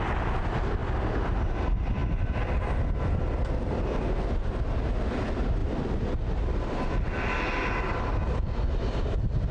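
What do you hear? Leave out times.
Airbus A350 airliner's Rolls-Royce Trent XWB turbofan engines running: continuous loud jet noise with a deep rumble.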